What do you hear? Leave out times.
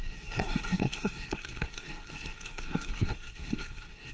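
Mountain bike ridden fast along a leaf-covered dirt singletrack: a steady rush of riding noise with frequent rattles and knocks from the bike over bumps.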